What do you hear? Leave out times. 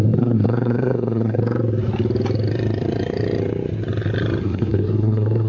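Honda EX5 underbone motorcycle's single-cylinder four-stroke engine running under load, its note rising and falling with the throttle as it pulls through deep mud.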